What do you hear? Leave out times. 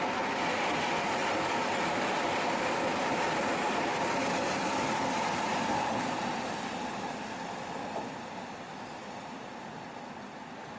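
A Berlin U-Bahn small-profile train pulls out of the station and runs past.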